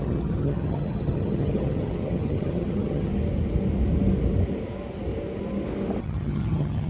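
Red London double-decker buses pulling away and driving through a road junction: a steady low engine drone with traffic noise around it, changing abruptly about six seconds in as another bus passes.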